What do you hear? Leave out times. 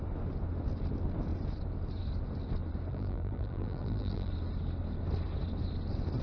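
Honda Grom's single-cylinder 125 cc engine running steadily while the motorcycle is ridden, with wind noise on the action camera's microphone.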